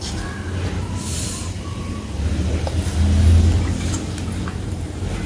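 Clear coat being poured from a glass beaker through a paint strainer into a spray-gun cup, over a steady low rumble that swells about two and a half seconds in.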